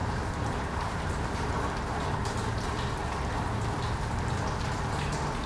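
Steady rain falling on wet pavement: an even hiss flecked with many small ticks of individual drops.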